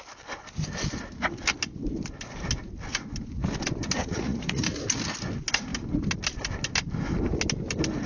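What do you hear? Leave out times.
Mountain bike rolling over a leaf-covered dirt trail: a constant metallic rattle and clicking from the bike.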